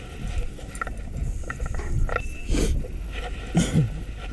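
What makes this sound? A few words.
wind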